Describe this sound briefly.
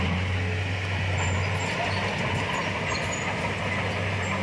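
Komatsu D31PX crawler bulldozer's diesel engine running steadily under load, with rattling clatter from the tracks and blade.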